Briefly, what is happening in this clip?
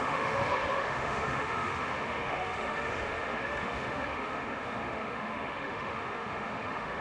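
HLF 20 rescue fire engine sounding its siren and horn continuously as it drives away.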